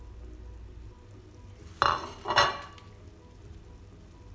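Two loud ringing clinks about half a second apart, a wok lid knocking against cookware, over the faint steady sound of a broth simmering in a wok.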